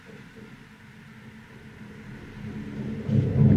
Trieste. Railway bridge.
First sound recording of a train passing by me (with a contact microphone)